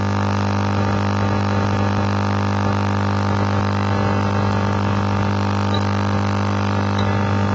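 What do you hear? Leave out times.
Steady low hum with a faint buzz of higher tones above it, unchanging throughout.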